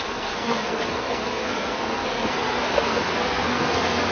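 Steady drone of a large mass of honeybees flying around a hive, a package colony just released into it.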